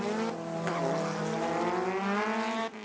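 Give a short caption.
Drag race cars launching side by side and accelerating hard down the strip, their engines climbing in pitch and dropping back at each gear shift, two engines overlapping.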